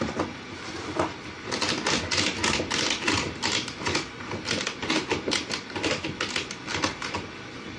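Ratchet strap being cranked tight around a circular wooden former, clamping a freshly steamed oak strip into a hoop. Its ratchet mechanism clicks a few times at first, then in a quick, steady run for most of the time before stopping near the end.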